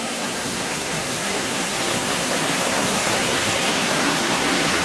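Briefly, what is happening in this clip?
Steady rush of falling water from the Manojlovački slapovi waterfalls.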